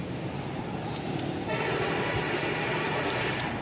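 Steady rumble of vehicle and road noise, with a horn sounding faintly for about two seconds in the middle.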